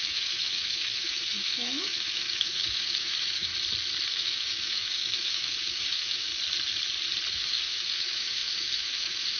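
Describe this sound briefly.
Bacon-wrapped asparagus and cream-cheese-stuffed jalapeños sizzling steadily in a frying pan over medium heat, the bacon fat spitting and crackling in an even hiss.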